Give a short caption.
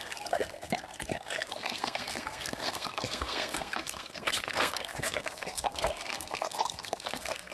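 A dog lapping and slurping kibble soaked in liquid from a bowl: a rapid, continuous run of wet licks and clicks.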